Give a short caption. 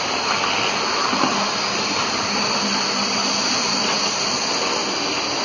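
OO gauge model train running past close by.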